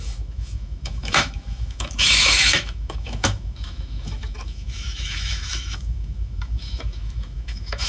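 Handling sounds of paper-bead crafting: a sharp click about a second in, then a short scratchy rub of paper, and a softer rub around the middle, over a low steady hum.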